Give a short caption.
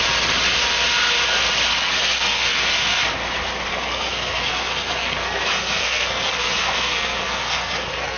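Sawmill blade cutting through a log, driven by a Murphy diesel engine.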